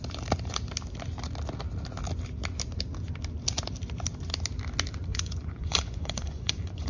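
Trading-card booster-pack wrapper crinkling and tearing as it is worked open by hand, a run of irregular sharp crackles, the loudest a little past the middle and again near the end.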